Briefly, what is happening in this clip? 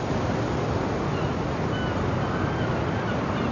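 Steady seaside wind and surf noise.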